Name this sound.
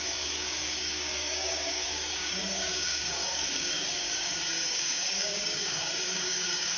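hiss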